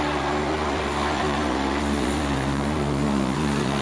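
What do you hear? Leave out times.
Eurocopter EC145 rescue helicopter hovering, its rotor and twin turbines running steadily with a held, many-toned hum over a rushing noise.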